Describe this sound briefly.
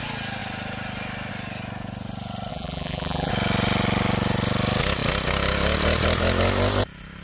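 Brush cutter fitted with a wheat-cutting crop-guide plate.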